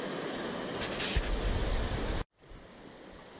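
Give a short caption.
Rushing water of river rapids, a loud steady roar.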